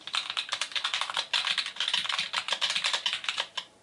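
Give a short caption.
Typing on a Roccat Vulcan TKL Pro low-profile keyboard with Titan optical linear switches.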